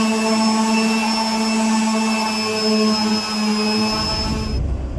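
Handheld electric drill running at a steady speed into a wooden frame, a constant whine that stops near the end.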